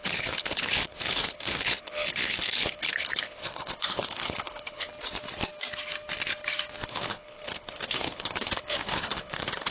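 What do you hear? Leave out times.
Hand tools working wood: quick strokes of a small hand saw and a file trimming a glued wooden dowel plug flush in a drill's wooden handle.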